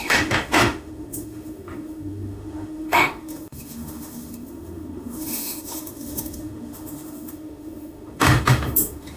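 Small dishes clinking and tapping against the rim of a glass food-chopper bowl as spices and fried onions are tipped in: a quick cluster of knocks under half a second in, a single sharp knock about three seconds in, and another cluster near the end.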